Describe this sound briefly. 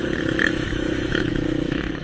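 Dirt bike engine running on a rough sandy trail, its pitch dipping and rising as the throttle is eased and opened again.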